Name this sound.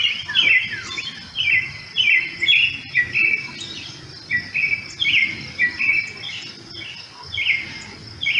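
birdsong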